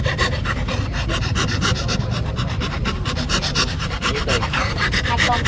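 A hand fret saw with a fine steel blade cuts letters out of a thin plate of gáo vàng wood, rasping in rapid, even up-and-down strokes, several a second.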